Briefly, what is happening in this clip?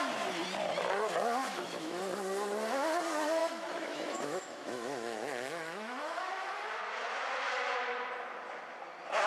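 Rally cars driven hard on a dirt forest track, each engine note rising and falling sharply with throttle and gear changes.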